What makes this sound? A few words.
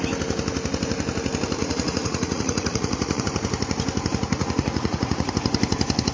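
engine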